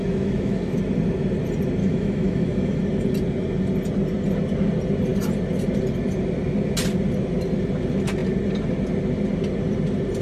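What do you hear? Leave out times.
Steady droning hum and hiss of a lit glassworking bench torch, with three sharp clinks of glass: one early, two later on, the last the loudest.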